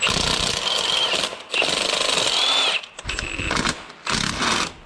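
Cordless impact wrench hammering in about five short bursts, with a rapid rattling pulse and a motor whine that rises and falls within each burst.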